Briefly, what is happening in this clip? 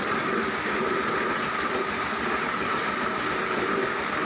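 Plastic-recycling machinery, a shredder and chain-driven spiked-drum cleaner, running steadily as it works shredded plastic sacking. The noise holds at a constant level, with a steady tone over the mechanical din.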